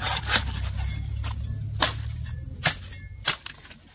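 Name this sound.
knocking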